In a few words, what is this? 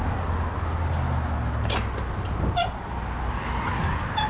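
background rumble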